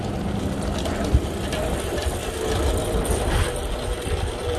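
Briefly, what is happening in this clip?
Steady low rumble from riding a bicycle through city streets.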